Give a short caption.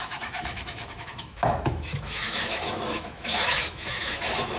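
Hand plane shaving the face of a wooden cutting board in repeated quick push strokes, the blade hissing and rasping through the wood with short pauses between passes.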